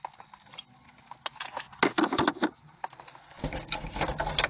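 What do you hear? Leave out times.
Wooden pallet boards and tools being handled on a workbench: irregular knocks, clatter and rattling.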